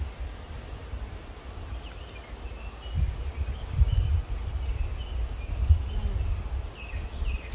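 Wind buffeting the microphone, a gusty low rumble that grows stronger about two and a half seconds in. Faint, scattered high chirps are heard above it.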